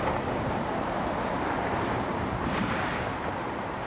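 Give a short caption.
Steady city street traffic noise of passing vehicles.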